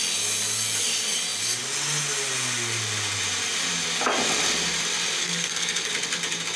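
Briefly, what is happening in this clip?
Angle grinder clamped as a bench grinder, its motor running with a steady whine.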